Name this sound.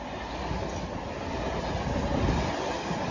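train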